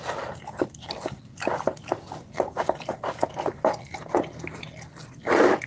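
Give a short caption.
A mixed-breed dog eating a wet meal of egg and brown rice from the bottom of a nearly empty bowl. It makes quick wet smacking, licking and chewing sounds in bouts.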